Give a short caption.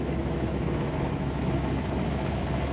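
Kubota 080 excavator's diesel engine running steadily under work, with its pitch held and a couple of brief dips in level.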